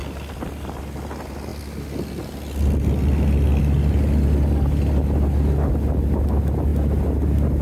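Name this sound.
boat engine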